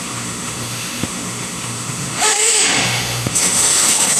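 Cubed chicken with butter and onion frying in a pan, a steady low sizzle. About two and a half seconds in comes a brief, loud rush of noise, and near the end a longer, softer noisy stretch.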